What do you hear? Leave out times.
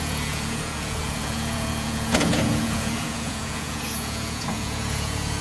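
Caterpillar 336E excavator's diesel engine running steadily under hydraulic load as its crusher bucket works a pile of rubble.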